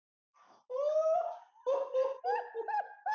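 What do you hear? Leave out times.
Women doing an 'elephant laugh' through pinched noses.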